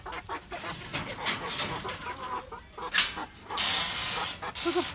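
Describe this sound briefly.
Chickens clucking, with short repeated taps of a gamecock pecking at feed.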